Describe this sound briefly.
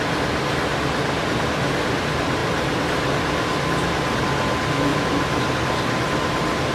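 Steady rushing hum of the passenger rail car's ventilation and onboard machinery, with a thin steady whine running through it.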